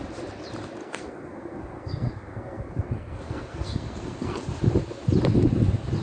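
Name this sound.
wind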